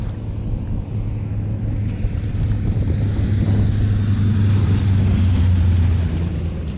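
Single-engine floatplane's propeller engine droning as it flies low past over the water, growing louder to a peak about five to six seconds in and then fading. Wind buffets the microphone throughout.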